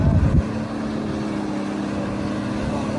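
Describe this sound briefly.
Vehicle engines running at a steady pitch under load as a truck tows an SUV through deep floodwater.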